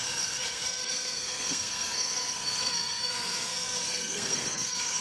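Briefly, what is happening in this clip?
Nickel Plate Road 765, a 2-8-4 Berkshire steam locomotive, hissing steam with a steady high whine as it creeps forward at walking pace.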